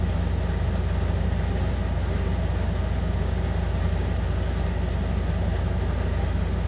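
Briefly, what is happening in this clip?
Steady low rumbling background noise, unchanging throughout, with no distinct events.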